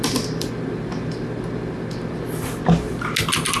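Computer keyboard keys clicking: a couple of light taps soon after the start, then a quick run of about eight keystrokes in the last second as shortcut keys are pressed, the loudest at the end.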